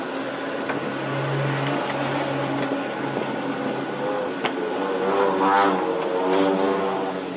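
A motor vehicle's engine running nearby, swelling and sweeping in pitch as it passes about five and a half seconds in, with a few light metal clicks of hand tools.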